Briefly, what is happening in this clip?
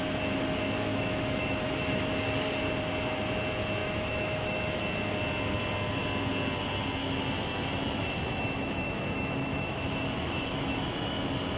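Steady rumble and hiss of an approaching train heard through a webcam microphone, with faint steady tones over it.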